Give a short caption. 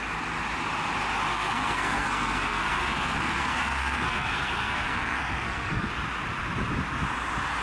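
Road traffic on a multi-lane road: a steady hiss of tyre and engine noise that swells and fades as vehicles go by.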